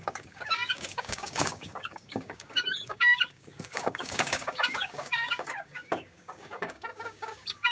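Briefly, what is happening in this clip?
A flock of chickens clucking and cackling, several birds calling at once in quick runs of short repeated notes.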